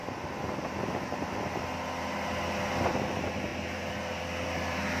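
Speedboat's outboard motor running steadily at cruising speed, a steady hum under rushing wind and water.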